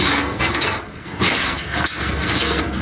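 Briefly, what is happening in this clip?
Irregular metal clanks, knocks and scrapes, with the rattle of a hand chain hoist's chain during the busy first part. It quietens.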